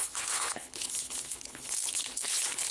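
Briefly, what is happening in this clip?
A trading-card pack wrapper being torn open and crinkled by hand.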